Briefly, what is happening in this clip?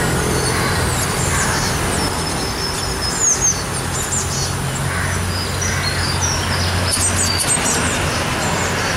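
Birdsong ambience: several small birds chirping and singing, scattered short calls throughout, over a steady low rumble.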